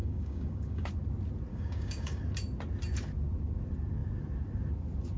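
Backcombing strokes through a wig's hair: several short, high rasping swishes at irregular intervals, over a steady low hum.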